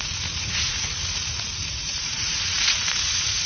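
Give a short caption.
Butter sizzling in a cast-iron skillet over a campfire.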